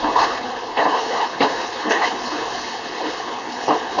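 A handful of light knocks and clicks, about five spread over four seconds, from hard objects being handled on a desk.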